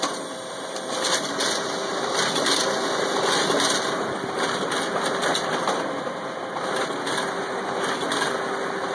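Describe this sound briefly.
Canon imageRUNNER ADVANCE 8105 copier and finisher running: a steady motor hum under a dense, rapid clatter of paper-handling mechanisms.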